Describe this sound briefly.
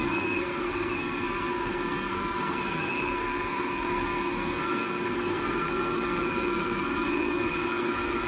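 Stankoimport 3E711B surface grinding machine running with a steady whine of several tones.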